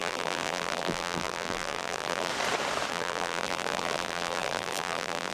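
Heavy rain falling steadily, a dense even hiss of drops with no break.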